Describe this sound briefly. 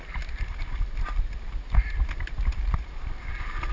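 Mountain bike rattling and jolting as it rolls fast down a rough gravel and dirt trail, with wind rumbling on the microphone of a helmet-mounted camera. Frequent sharp knocks come as the bike hits bumps.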